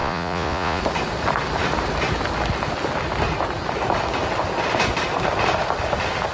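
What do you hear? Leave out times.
Tyre and road noise of a pickup towing a loaded flatbed trailer over a gravel road.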